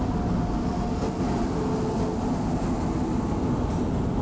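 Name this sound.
train horn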